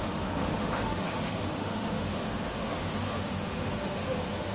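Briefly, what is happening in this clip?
Samosas deep-frying in a large karahi of hot oil, a steady sizzle.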